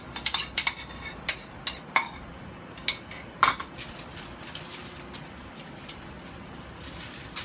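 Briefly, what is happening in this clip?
A spoon clinking and scraping against a ceramic bowl in a quick run of sharp clicks as marinade is spooned out over a chicken.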